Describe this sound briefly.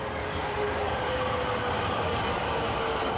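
JR 223 series 5000-subseries and 5000 series Rapid Marine Liner electric train pulling into a station, its running noise slowly growing louder as it draws alongside. A faint whine falls slowly in pitch as the train slows to stop.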